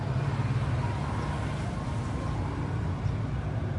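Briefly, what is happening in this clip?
Street traffic noise: a steady hum of motor vehicle engines and road noise.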